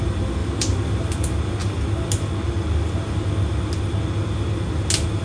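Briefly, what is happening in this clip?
Steady low hum, like a kitchen appliance fan, with several sharp clicks scattered through it from string beans being prepared by hand.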